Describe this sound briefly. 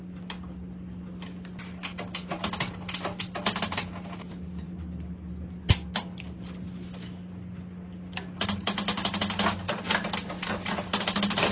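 Rapid mechanical clicking in two long runs.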